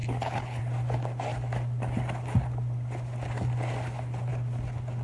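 Soft rustling and small handling knocks of a white cloth wrap and packing being handled close to the microphone, with one sharper knock about halfway through, over a steady low hum.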